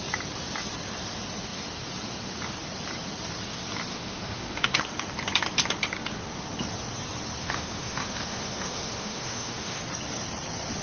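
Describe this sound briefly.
Aerosol spray paint can hissing steadily as black paint is sprayed.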